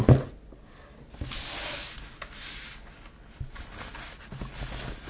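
Thin plastic wrapping crinkling and rustling as a keyboard in its wrapper is lifted out of its box and handled, with a few light knocks near the start.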